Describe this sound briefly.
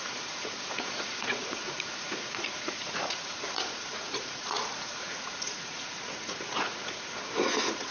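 Korean beef sizzling steadily on a tabletop grill pan, under close-miked eating sounds.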